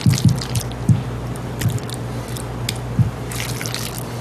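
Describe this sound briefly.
A metal spoon scooping a moist cooked steak, onion and mushroom filling out of a stainless bowl and dropping it onto raw crescent-roll dough: a few soft wet plops and light scrapes, faint, over a low steady hum.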